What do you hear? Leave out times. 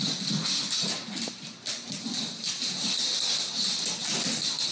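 Two small dogs running a chase across a hard floor, their claws clicking in quick, irregular ticks with light thuds of their feet.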